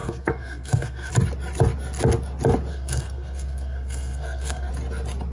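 Chef's knife chopping cooked chicken on a wooden cutting board: about eight sharp knocks, roughly two a second, getting louder, stopping about two and a half seconds in.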